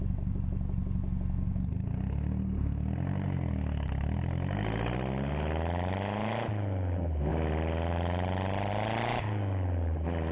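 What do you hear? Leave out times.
2008 Mazdaspeed3's turbocharged 2.3-litre four-cylinder through a Cobb high-flow downpipe and straight-piped exhaust. It idles.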